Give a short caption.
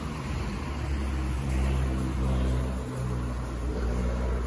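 City street traffic: an even low rumble.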